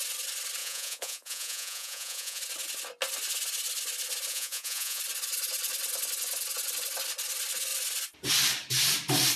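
Body filler on a car front fender being sanded with a long sanding board: a steady rasping hiss with a couple of brief breaks. About eight seconds in it changes to louder, separate back-and-forth strokes of sandpaper held in the hand.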